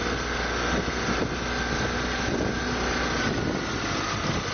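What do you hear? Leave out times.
Boat motor running steadily over a constant rushing hiss.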